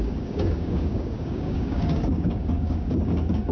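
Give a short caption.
Amusement ride vehicle running along its track: a steady loud mechanical rumble with a constant hum and many scattered clicks and clacks.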